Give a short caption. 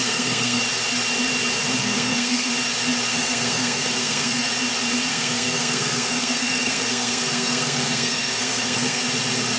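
Rat Rig V-Core 3 3D printer printing at high speed: its cooling fans give a steady high whine, and the stepper motors buzz in shifting tones as the print head moves rapidly back and forth.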